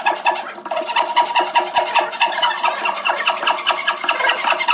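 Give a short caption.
Hand sawing across a wooden beam with a wooden frame saw: quick, steady back-and-forth rasping strokes.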